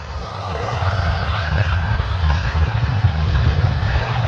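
Jet airliner's engines at takeoff power during the takeoff roll: a whine that rises in pitch over the first second or so, with the engine noise growing louder over a heavy rumble.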